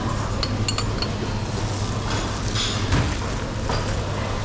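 Light clinks of china and tableware at a buffet, over a steady low room hum, with a single sharper knock of a dish on the tray about three seconds in.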